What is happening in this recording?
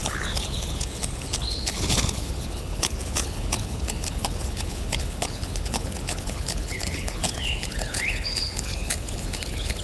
Soundscapes > Nature
Geese Munching Grass (Bedgebury Forest)
📍 Bedgebury Pinetum & Forest, England 15.05.2025 12.51pm Recorded using a pair of DPA 4060s on Zoom F6